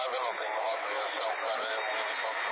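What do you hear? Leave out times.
Two-way radio voice transmissions heard through a narrow-band receiver.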